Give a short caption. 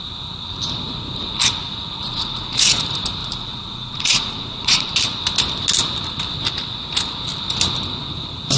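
Scattered clinks of 50p coins being handled.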